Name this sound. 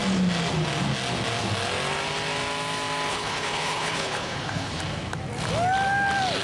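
car engine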